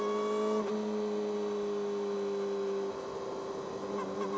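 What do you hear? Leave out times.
Yamaha YZF-R6's 600 cc inline-four engine running through an Akrapovic megaphone slip-on exhaust while riding.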